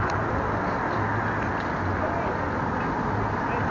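Steady outdoor background noise in a parking lot: a low rumble and hiss with no distinct source, and a single short click about a third of a second in.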